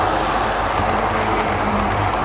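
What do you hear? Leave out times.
HO scale model train, a WAP4 locomotive model hauling Garib Rath coaches, running along the track: a steady rolling rumble of wheels on rails, with a low motor hum that shifts in pitch now and then.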